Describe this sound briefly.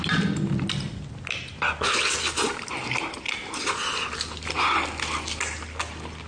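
A person biting and chewing braised pork meat off a large pork leg bone, with irregular wet mouth clicks and chewing noises.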